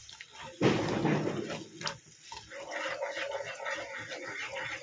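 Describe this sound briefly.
Wooden spatula stirring and scraping a thick masala in a frying pan, with irregular scrapes and clicks and a few short pauses, the masala frying with yogurt just added.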